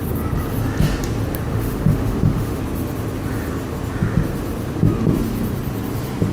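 Felt-tip marker writing on a whiteboard: faint, irregular squeaks and taps of the tip as words are written.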